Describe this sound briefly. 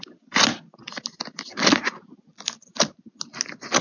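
Fluffy blue slime squished and poked by fingers in a plastic tub, close to the microphone: irregular wet clicks and pops, some running together into short crackling stretches.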